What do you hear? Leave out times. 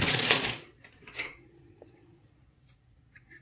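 Small plastic toy kitchen pieces handled with gloved hands.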